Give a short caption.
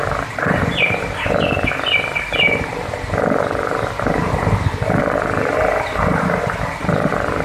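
A kitten purring close to the microphone.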